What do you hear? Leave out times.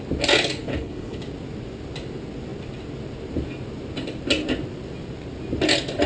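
Hand socket ratchet clicking as it tightens a muffler bolt on a small engine.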